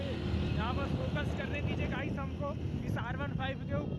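A motorcycle ridden along a road: a steady low engine and wind rumble on the microphone, with voices over it.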